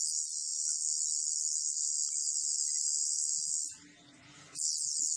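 Coil tattoo machine buzzing steadily with a high, hissing sound; it stops about three and a half seconds in and starts again about a second later.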